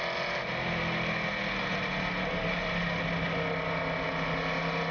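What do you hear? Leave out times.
Small-block V8 of a Small Block Supermodified race car heard from on board at racing speed.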